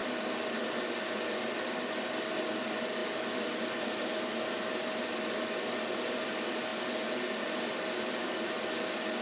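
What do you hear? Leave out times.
Film projector running: a steady mechanical whir with a constant pitched hum.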